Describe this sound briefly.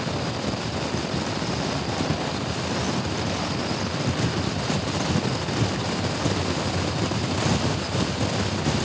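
Steady rush of wind on the microphone with road noise while riding a Honda Forza scooter at speed. The noise is low and even throughout, with no engine note standing out from it.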